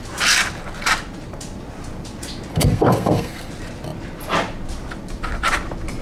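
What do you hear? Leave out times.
A spoon scraping and knocking against the inside of a mixing bowl as it scoops out a sticky chocolate and cornflake mixture, in irregular clinks and scrapes.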